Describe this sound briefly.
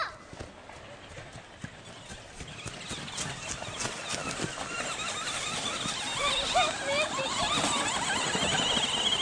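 Grave Digger remote-control monster truck driving over sandy dirt, its motor whining and wavering with the throttle.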